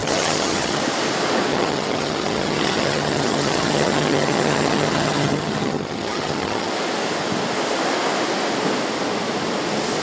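Sea water rushing and spraying along the side of a cruise ship, mixed with wind on the microphone: a steady, loud rush of noise that dips briefly about five and a half seconds in.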